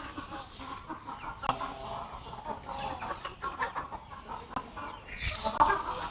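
A flock of chickens clucking and calling in short, irregular bursts while they feed.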